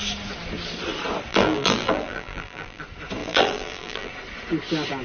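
Carrom striker flicked across the board, giving sharp clacks as it strikes the coins and rebounds: two clacks in quick succession about a second in, and one more a couple of seconds later.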